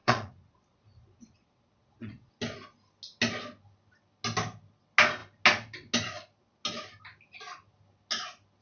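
Metal ladle knocking and scraping against a metal frying pan while curry with coconut milk is stirred: sharp, irregular clicks about one or two a second.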